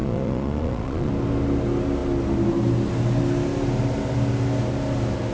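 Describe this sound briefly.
Twin 350-horsepower outboard motors opened up from slow cruise.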